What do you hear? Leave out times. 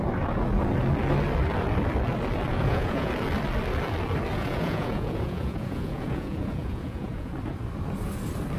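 A Kawasaki Ninja 650's parallel-twin engine running at road speed, heard from the rider's seat under a steady rush of wind over the microphone. It starts abruptly and holds steady throughout.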